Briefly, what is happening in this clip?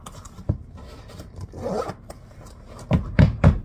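Scattered clicks, knocks and scraping handling noises.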